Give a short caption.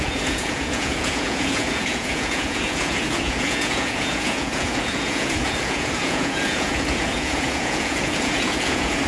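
Steady rain falling: a dense, even hiss full of small taps.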